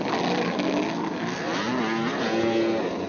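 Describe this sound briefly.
Several runabout jet ski engines racing at high revs, their pitch climbing and dropping constantly as throttles open and close, the engines overlapping one another.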